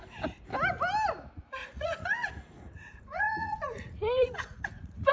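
Excited, high-pitched voices exclaiming and laughing in short wordless bursts.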